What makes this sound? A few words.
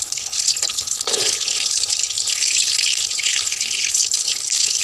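water tap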